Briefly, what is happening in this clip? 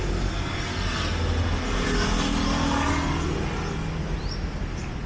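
Motor vehicle traffic.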